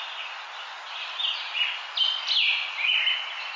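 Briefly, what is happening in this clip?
Many small birds chirping at once in quick, overlapping notes over a steady hiss.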